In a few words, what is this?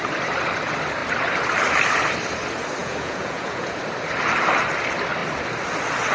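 ocean waves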